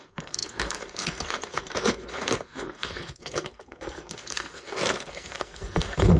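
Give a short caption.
Cardboard box, clear packing tape and a brown paper bag being handled and opened: irregular crinkling and rustling, with scissors cutting through tape.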